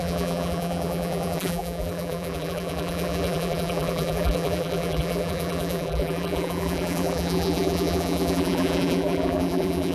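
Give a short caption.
Geared Stihl MS070 two-stroke chainsaw cutting through a log at full throttle, its pitch wavering under load.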